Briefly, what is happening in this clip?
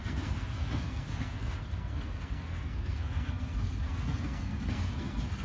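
Freight train cars (boxcars and gondolas) rolling past: a steady low rumble of steel wheels on rail, with wheels clicking and clanking.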